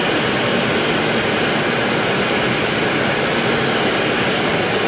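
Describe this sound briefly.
F-22 Raptor's Pratt & Whitney F119 turbofan engines running on the ground: a steady rush of jet noise with a high, even whine.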